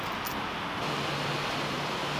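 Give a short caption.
Pickup truck engine running under load as it pulls a heavy bus off a trailer.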